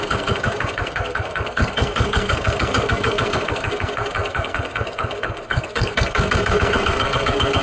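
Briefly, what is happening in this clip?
Lister LT1 single-cylinder air-cooled diesel stationary engine running at a slow idle, with a steady chain of exhaust beats.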